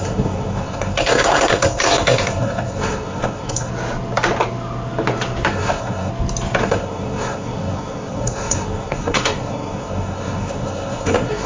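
Computer keyboard typing: a quick burst of keystrokes about one and a half seconds in, then scattered single clicks. A faint steady hum runs underneath.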